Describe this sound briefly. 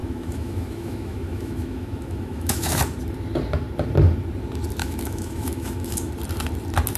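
Shrink-wrapped plastic Blu-ray case handled: scattered light clicks and taps of the case.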